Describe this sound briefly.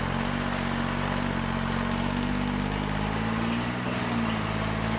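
Timberjack 230 cable skidder's diesel engine running.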